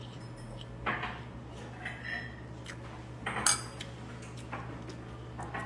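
Dishes and cutlery clinking and knocking against each other in a handful of separate short strikes, the loudest about three and a half seconds in, over a steady low hum.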